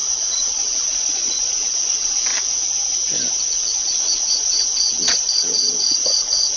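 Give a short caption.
A chorus of insects trilling, steady and high-pitched.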